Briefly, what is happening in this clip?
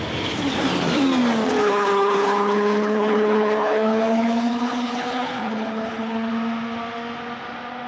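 Ferrari F1-75 Formula 1 car's turbocharged V6 passing at speed.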